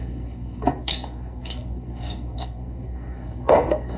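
Hands stirring and rubbing dry ground rice flour in a stainless steel bowl: a few soft scrapes and rustles, with one sharper knock against the bowl about three and a half seconds in.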